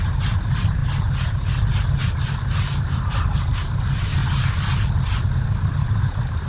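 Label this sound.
paintbrush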